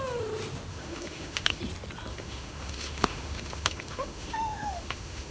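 A cat meows once, the pitch falling, followed by sparse sharp clicks of kittens chewing dry kibble and a short mew about four and a half seconds in.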